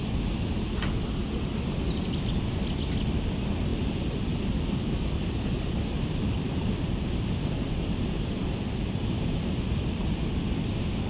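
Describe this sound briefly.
Steady rushing of water with wind buffeting the microphone.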